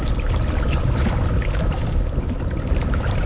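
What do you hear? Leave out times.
Steady wind rumbling and buffeting on an outdoor microphone, with faint small splashes of water against shoreline rocks.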